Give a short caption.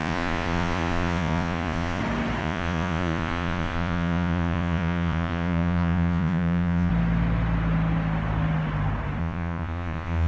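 Road traffic.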